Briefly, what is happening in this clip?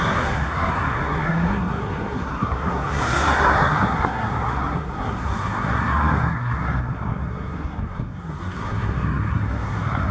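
Freight train moving past: diesel locomotive engines running under the rumble of railcar wheels on the rails.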